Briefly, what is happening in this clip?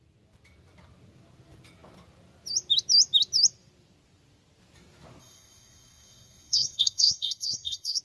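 Cinereous tit (gelatik wingko) singing.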